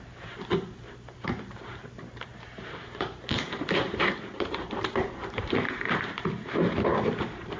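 Scissors cutting through plastic packing tape on a cardboard box, with the tape crackling and crinkling as it is sliced and pulled. Scattered clicks at first, growing much busier about three seconds in.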